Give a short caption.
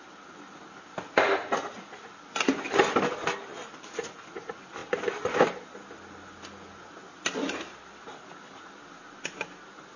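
Cooking clatter: a wooden spatula knocking and scraping against a pot.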